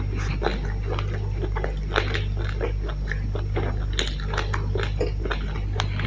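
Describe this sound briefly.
Close-miked chewing of mutton curry and luchi: a steady run of wet mouth smacks and small clicks as the food is bitten and chewed. A low hum runs underneath.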